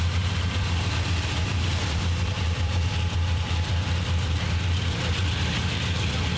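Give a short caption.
Diesel-electric locomotives of a loaded coal train running, led by an EMD SD70MAC with GE units behind: a steady, loud low drone with a noisy wash above it.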